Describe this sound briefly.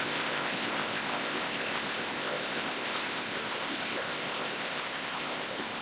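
Steady rush of running water: a forest stream, with water pouring from a bamboo pipe and splashing onto the rocks.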